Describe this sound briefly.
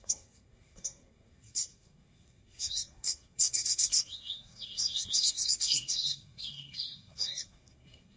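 Sunbird singing in bursts of rapid, high-pitched chirps and trills, separated by single sharp chips.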